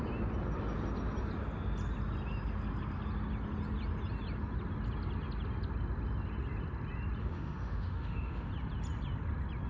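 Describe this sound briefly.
Steady outdoor background noise with distant road traffic.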